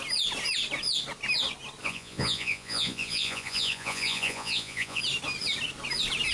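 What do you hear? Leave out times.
Young chickens peeping steadily as they feed, a rapid stream of short, high, falling chirps.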